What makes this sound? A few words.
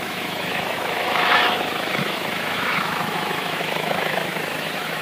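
helicopter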